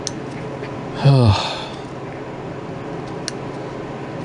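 A man's short sigh, falling in pitch, about a second in, over a steady low hum. A few faint ticks of a screwdriver working a mixture screw into a Solex carburetor body come before and after the sigh.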